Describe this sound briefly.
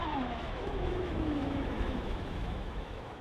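A large RC offshore speed boat makes a fast pass at full speed.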